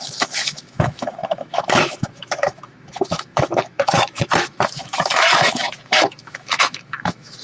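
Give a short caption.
Cardboard trading-card blaster box being opened and its foil-wrapped card packs taken out and handled: a string of clicks, taps and rustles.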